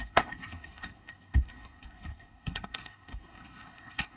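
Irregular knocks, clicks and taps of metal crutches and feet moving on a stunt block, with one heavier thud about one and a half seconds in.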